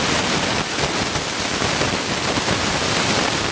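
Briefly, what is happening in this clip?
Steady, even hiss with no tone or rhythm, the noise of an old film transfer with no recorded sound.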